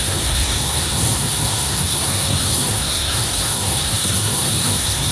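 Steady low hum and hiss of a powered-up shop machine and its surroundings, with no distinct events.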